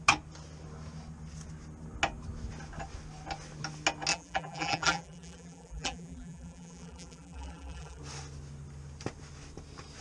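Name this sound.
hand tools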